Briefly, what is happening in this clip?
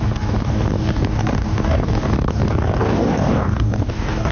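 Vespa PX80 two-stroke single-cylinder engine, tuned with a DR 136 cylinder kit, running steadily at cruising speed under way, with wind buffeting the microphone.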